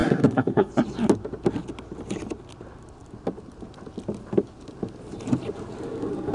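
Scattered light clicks and taps of objects being handled on a table, with a faint low murmur growing toward the end.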